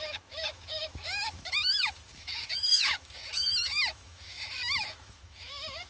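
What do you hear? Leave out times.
Two-week-old ferret kits squeaking.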